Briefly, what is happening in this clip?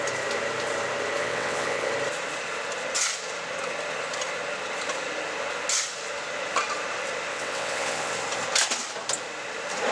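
QTJ4-26A concrete block-making machine working.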